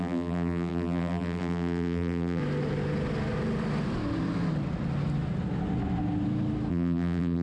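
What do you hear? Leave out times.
Dirt-track sportsman modified race car's engine at racing speed, heard from inside the cockpit.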